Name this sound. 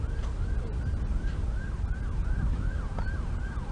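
siren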